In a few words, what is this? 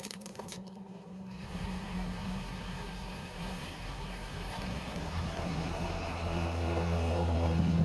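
debris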